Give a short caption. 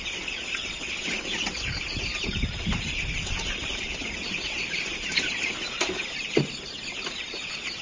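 A large flock of young broiler chickens calling continuously, a dense chorus of peeping and clucking.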